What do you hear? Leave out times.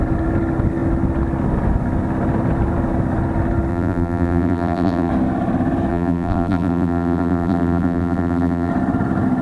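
1988 Johnson two-stroke outboard motor running at a steady cruising speed, pushing a 14 ft aluminum boat through the water.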